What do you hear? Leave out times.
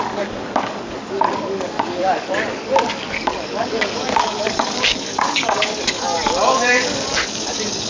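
One-wall handball rally: irregular sharp slaps of hands hitting the big blue rubber ball and the ball smacking the concrete wall and court, with a few short voices in between.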